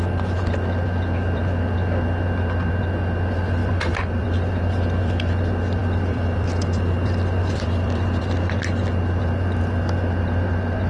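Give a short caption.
A small paperboard phone-accessory box being handled and opened by hand, giving a few light clicks and taps.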